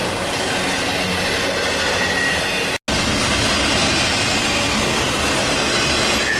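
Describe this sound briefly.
Norfolk Southern diesel freight locomotives approaching with their engines running.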